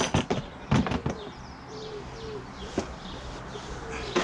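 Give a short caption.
Plastic DeWalt toolbox set down and opened.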